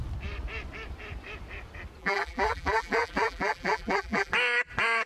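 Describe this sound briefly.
Echo Arkansas-style single-reed mallard duck call blown at a flock: a string of soft quacks.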